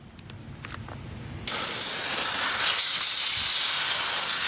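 Compressed-air blowgun blasting a steady, loud hiss into a disassembled electric radiator fan motor, blowing dirt out of its brush plate and armature. The blast starts about one and a half seconds in.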